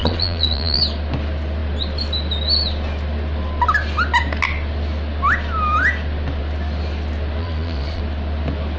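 Rose-ringed parakeet giving two high, held whistles, then a few short calls that swoop up and down, over a steady low hum.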